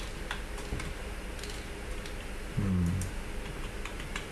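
Computer keyboard and mouse clicking: about a dozen short, irregular clicks, coming closer together near the end.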